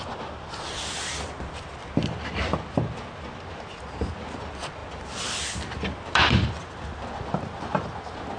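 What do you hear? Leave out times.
Scattered knocks and taps of engineered wood flooring pieces being set and tapped into place, about eight in all.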